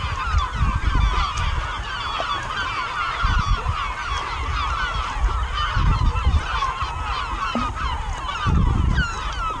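A dense flock of birds calling all at once, many short overlapping calls, honking like geese. Irregular low bumps sound underneath it now and then, the strongest about eight and a half seconds in.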